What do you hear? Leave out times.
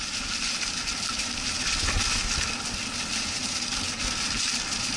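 Mountain bike riding over dry, leaf-covered dirt singletrack: a steady rush of tyres crunching through the leaves and the bike rattling, with occasional low thumps over bumps.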